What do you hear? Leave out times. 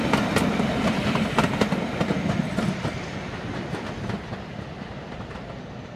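BR Standard Class 5MT steam locomotive with its train of carriages coasting past, with no exhaust beat. It swells to a steady rumble and rapid clatter of wheels over rail joints.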